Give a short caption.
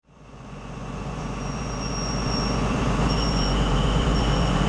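Class 43 HST power car with a Paxman VP185 diesel engine.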